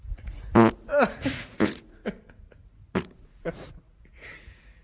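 A man making several short buzzy, fart-like noises, some of them falling in pitch. Two short sharp clicks about half a second apart follow.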